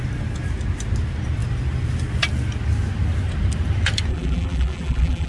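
Buck 110 folding knife shaving curls off a fatwood stick: a few sharp scraping clicks, the clearest about two and three and a half seconds in, over a steady low wind rumble on the microphone.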